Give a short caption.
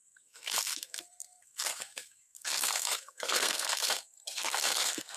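Dry leaf litter and twigs crunching and rustling in irregular bursts, with a few sharp snaps, as someone moves through them among mangrove roots.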